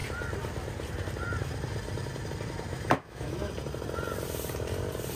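A steady low engine running, with one sharp knock a little past halfway.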